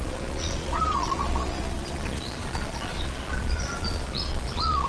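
Birds calling in the background: scattered short high chirps and a couple of whistled notes that rise and dip, over steady low outdoor noise.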